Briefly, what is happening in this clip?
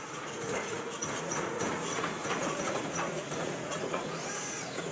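Electric stand-up reach truck running, its motors whining as it moves in and the hydraulic pump raises the mast; the whine rises and wavers.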